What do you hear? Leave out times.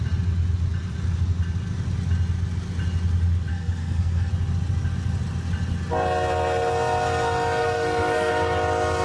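Slow CSX diesel freight locomotives passing with a steady low rumble.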